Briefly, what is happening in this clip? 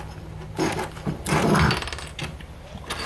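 Wires with spade connectors and hand tools being handled on a wooden workbench.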